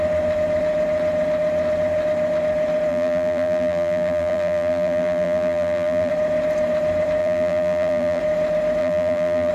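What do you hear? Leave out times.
Epson L3150 EcoTank inkjet printer running its power cleaning cycle.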